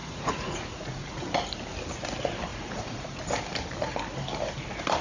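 Pit bull chewing a raw, partly frozen barracuda: faint crunching with a few sharp clicks, the loudest about a second in and again near the end.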